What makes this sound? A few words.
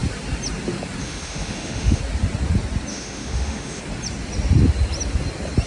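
bird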